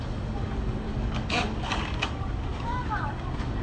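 A few sharp metallic clicks and clanks about one and a half to two seconds in, as a gate latch is worked, against steady outdoor background noise.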